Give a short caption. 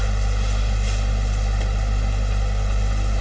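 Steady low electrical mains hum with a faint static hiss, unchanging throughout.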